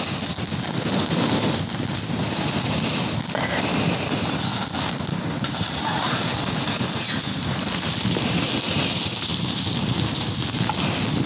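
Chicken sizzling on a wire grill grate over campfire embers: a steady hiss with small crackles from the fire.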